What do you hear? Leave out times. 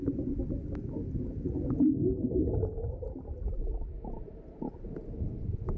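Underwater sound of a scuba diver breathing through a regulator.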